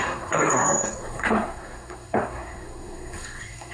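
Bathwater splashing and a glass perfume bottle set down and handled on the bathtub's edge: three sudden knocks and splashes about a second apart, the first with a short high glassy ring.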